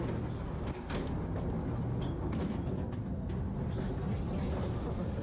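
Ghost train car rolling along its track: a loud, steady rumble and rattle of the wheels, with a couple of sharp knocks about half a second in and another near the middle.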